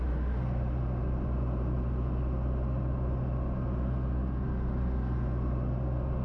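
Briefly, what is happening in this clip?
UTB Universal 650 tractor's four-cylinder diesel engine running steadily while driving, heard from inside the cab, with a steady whine above the engine note.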